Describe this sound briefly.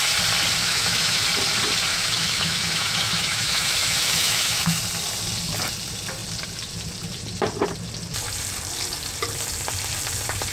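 Food sizzling in a hot pan: a steady frying hiss that swells and eases.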